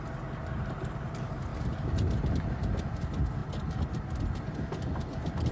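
Low steady rumble of a vehicle running, with many light, irregular clicks of a dog's claws on a pickup truck's plastic bed liner as it turns about.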